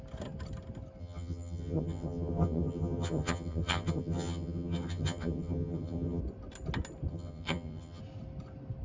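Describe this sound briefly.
Irregular metal clicks and rattles from hardware being worked by hand on a stainless-steel fender basket bracket on a boat's bow rail, over a low rumble and a faint steady hum.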